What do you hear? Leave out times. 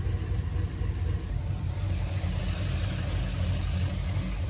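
Cammed 2006 GMC Sierra's 5.3-litre V8 running at a steady idle just after being started, on its first run after a coolant crossover pipe replacement while it is checked for leaks.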